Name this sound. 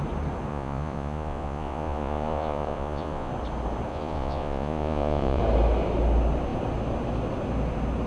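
ambient rumble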